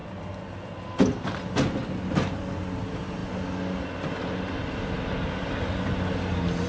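A skid-steer loader's engine running steadily at idle. Sharp metal clicks come from vise grips and a slide-hammer tool being handled: three about half a second in and one more near the end.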